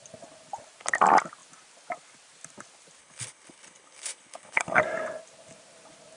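Muffled underwater handling noise from spearfishing gear as a speared fish is worked on the spear shaft: two short rushing bursts, about a second in and about five seconds in, with faint clicks and knocks between.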